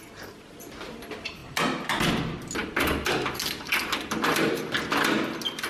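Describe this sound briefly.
A door's metal lever handle, latch and key lock being worked: a string of sharp metallic clicks and clunks.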